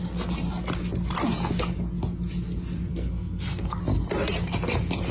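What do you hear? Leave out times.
A dog biting into and chewing fresh strawberries: a quick, uneven run of chewing, smacking and lip-licking sounds over a steady low hum.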